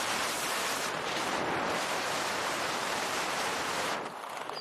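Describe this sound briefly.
Wind rushing over the camera microphone during a parachute descent, a loud noise that rises and falls in gusts.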